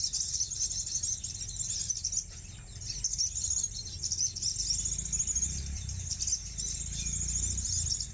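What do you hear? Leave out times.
Small birds chirping densely and without pause in quick, high-pitched notes, over a steady high insect-like hiss.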